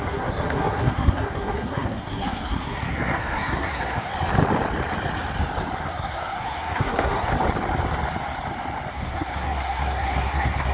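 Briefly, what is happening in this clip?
Heavy trucks running at speed on the road: a steady engine and tyre rumble that swells and eases as a tanker truck overtakes another truck, with a few short knocks.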